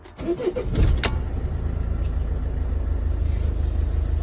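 Low steady rumble of a car heard from inside the cabin, starting about a second in after a few clicks.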